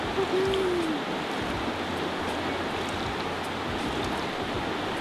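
River water rushing steadily over shallow rapids, an even, unbroken hiss.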